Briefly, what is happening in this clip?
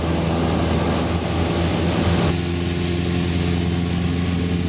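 Steady drone of a Cessna 172 Skyhawk's piston engine and propeller in cruise, heard from inside the cabin.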